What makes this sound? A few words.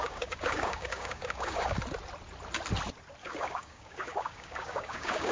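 water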